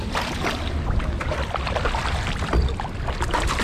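Water splashing and dripping around a kayak in small, irregular splashes, over a low steady rumble.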